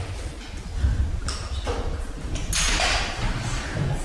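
Laboratory glassware being handled at a bench: a few brief scraping swishes, the loudest about three seconds in, over a low steady room rumble.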